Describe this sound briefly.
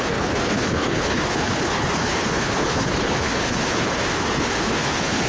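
Waterfall and its stream rushing over boulders, a loud, steady, unbroken roar of water.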